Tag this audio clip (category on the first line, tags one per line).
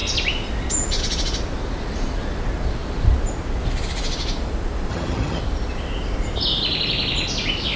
Soundscapes > Nature
Birds
Field-Recording
Forest
Nature